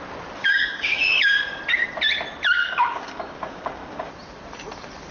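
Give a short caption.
Young African elephant calves squeaking.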